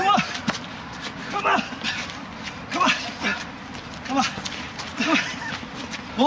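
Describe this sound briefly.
Hands and forearms slapping and knocking together in close-range Wing Chun gor sau sparring.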